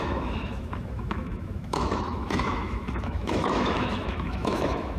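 Tennis ball bounced on an indoor hard court by a player before serving: several sharp thuds at uneven spacing, each echoing in a large hall.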